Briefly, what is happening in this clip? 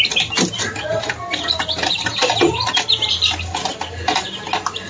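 A brood of month-old kampung (Indonesian native) chicken chicks peeping and chirping continuously, with some lower clucking calls and scattered sharp clicks.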